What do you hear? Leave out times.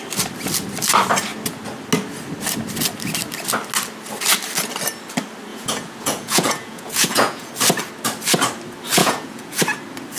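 Steel cleaver chopping and shaving the husk of young coconuts on a wooden chopping block.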